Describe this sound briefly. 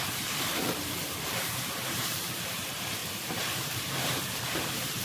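Chicken pieces with onions and spices frying in a clay pot while a spatula stirs them: a steady sizzling hiss with scraping strokes.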